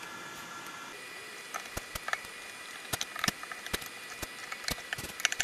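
Scattered light clicks and taps of small parts being handled while an analytical balance is put back together, over a faint steady hiss.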